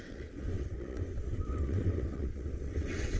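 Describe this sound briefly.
Wind buffeting the microphone of a camera carried by a snowboarder riding downhill: a steady low rumble. Over it, the board's edge scrapes over packed snow in several hissing swishes.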